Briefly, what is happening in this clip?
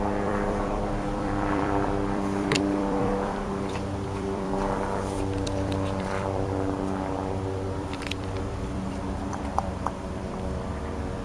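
Aircraft engine drone overhead: a steady, even hum made of several tones whose pitch drifts slowly as the plane passes.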